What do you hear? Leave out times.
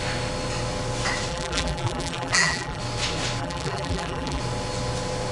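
Several short, light knocks and scrapes, like utensils on dishes, scattered over a steady mechanical hum.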